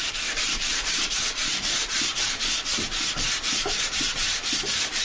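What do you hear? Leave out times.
Sandpaper on a hand-held block rubbed rapidly back and forth along a thin wooden strip.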